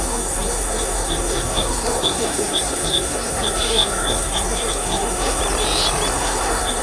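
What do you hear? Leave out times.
Outdoor ambience: insects chirping in a fast, even pulse with birds calling.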